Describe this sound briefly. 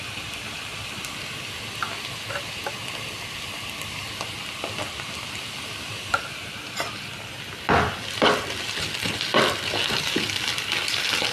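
Chopped onions with tomato paste sizzling in a nonstick frying pan, a steady frying hiss.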